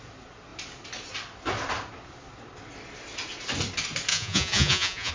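Shiba Inu's claws clicking and paws thudding on a wooden floor as it runs up, a quick run of clicks and light thuds in the second half, with a few scattered taps before it.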